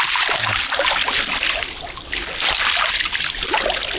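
Water splashing and trickling off a mesh fish trap as it is hauled up out of a flooded field, heaviest in the first second.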